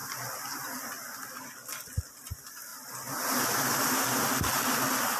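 A colony of giant honeybees (Apis dorsata) buzzing around their exposed comb, the sound swelling into a louder, even hiss about three seconds in. A few dull thumps sound in the middle and near the end.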